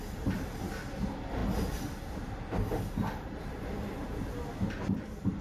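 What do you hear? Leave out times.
Isumi Railway KiHa 350 diesel railcar running along the line, heard from inside: a steady low rumble of engine and running gear with irregular clicks of the wheels over rail joints.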